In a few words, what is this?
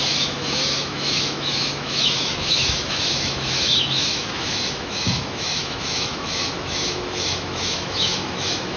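insects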